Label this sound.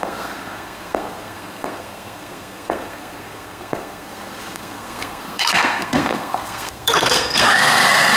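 coffee grinder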